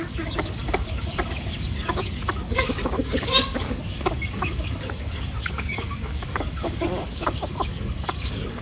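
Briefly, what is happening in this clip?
A flock of chickens clucking as they forage.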